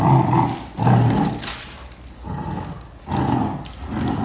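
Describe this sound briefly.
Great Danes growling in play during a tug of war over a toy.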